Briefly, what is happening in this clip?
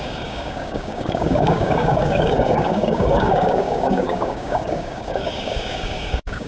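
A scuba diver breathing through a regulator, heard underwater through the camera housing.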